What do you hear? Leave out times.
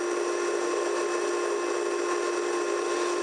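A shop vacuum hooked to a Bosch table saw's dust hose runs with a steady hum and hiss.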